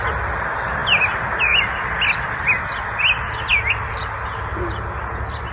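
A bird chirping repeatedly: short falling chirps at about two a second, strongest in the middle and fainter toward the end, over a steady background hiss.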